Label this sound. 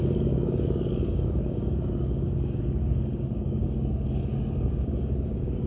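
boat engine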